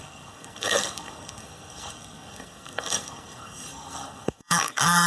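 Potting soil being poured into a plastic pot, with soft rustles about one and three seconds in. Near the end comes a short, loud pitched cry, the loudest sound.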